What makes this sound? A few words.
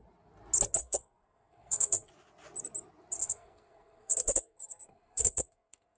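cardinal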